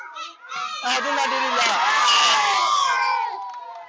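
A crowd shouting and cheering together, breaking out about a second in and dying away near the end.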